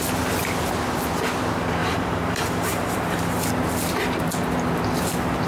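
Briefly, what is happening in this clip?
American pit bull terrier jumping at and hanging from a spring-pole rope toy.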